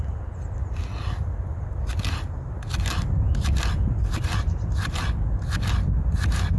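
Food being cut with a knife: a steady run of short, crisp cutting strokes, about two to three a second, starting about two seconds in.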